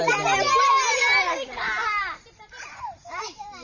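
A group of children shouting and chattering over one another. A long held call ends under a second in, the voices are loudest for the first two seconds, then thin out into scattered calls.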